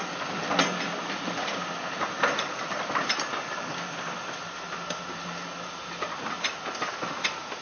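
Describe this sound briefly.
Railway coaches rolling past on jointed track, their wheels clicking irregularly over the rail joints under a steady rumble. The sound slowly fades as the train draws away.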